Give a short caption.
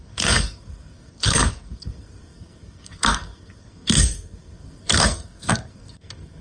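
Slime being handled, giving a series of sharp, crisp pops.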